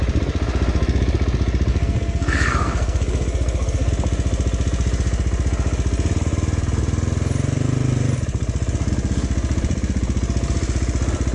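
Dirt bike engine running steadily while riding a trail, with a change in revs about seven seconds in and a brief hiss about two seconds in.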